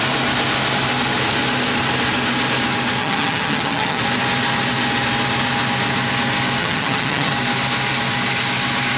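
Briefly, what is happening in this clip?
Deutz-Fahr StarLiner 4045H combine harvester running steadily while threshing grain: a constant engine and machinery drone with a steady hum.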